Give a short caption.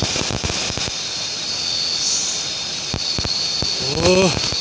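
Small stick campfire crackling with irregular sharp snaps, over a steady high insect trill.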